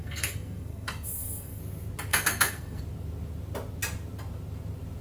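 Light clicks and taps of a powder pan being handled, and a weighed rifle powder charge being tipped through a funnel into a cartridge case. There is a brief hiss of powder kernels pouring about a second in, and a quick cluster of clicks a little over two seconds in.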